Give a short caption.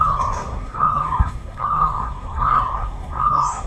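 Zebra dove (perkutut) cooing.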